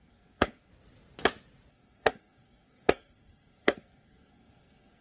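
Wooden mallet knocking on split-bamboo flooring: six sharp, evenly spaced blows a little under a second apart, stopping about three and a half seconds in.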